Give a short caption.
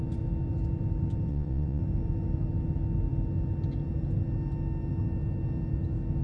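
Airbus A319 cabin noise while taxiing to the gate: a steady low rumble of idling jet engines and air-conditioning.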